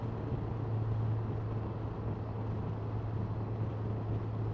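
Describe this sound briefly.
Motorcycle engine running at a steady motorway cruise, a constant low drone, mixed with wind and road rush on the bike-mounted microphone.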